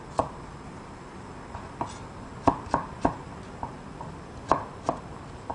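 Kitchen knife chopping a carrot on a wooden cutting board: about ten sharp knocks of the blade striking the board, unevenly spaced.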